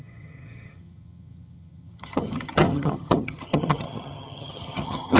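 Handling noise from a cordless impact wrench and its battery charger being picked up and set down on a table: quiet for about two seconds, then a run of knocks and clatter, with the loudest thumps about two and a half seconds in and near the end.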